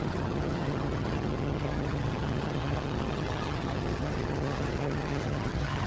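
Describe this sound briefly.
Drift cars' engines revving up and down with tire squeal and skidding, under a steady low hum from the drone carrying the camera.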